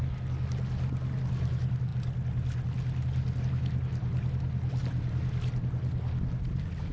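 An engine running steadily: a low, even hum with a quick regular pulse.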